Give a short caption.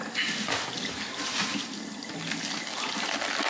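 Water running from a tap into a sink, with scattered knocks and clatter of things being handled.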